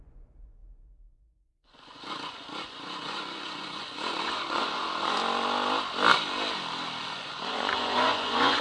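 Trail motorbike engine rising and falling in pitch as it revs and backs off over a rough dirt track, starting about two seconds in after a near-silent opening, with a sharp knock about six seconds in.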